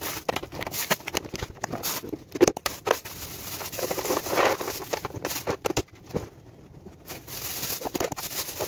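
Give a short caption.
Thin plastic bags crinkling and rustling as dry food is tipped out of them into a tall plastic canister, with irregular clicks and knocks of the pieces landing.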